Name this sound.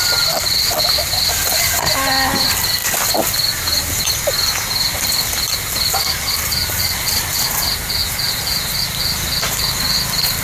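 insect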